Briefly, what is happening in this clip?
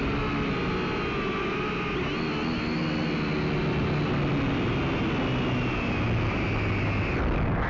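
Syma X5C quadcopter's small electric motors and propellers whining loudly, heard from its onboard camera.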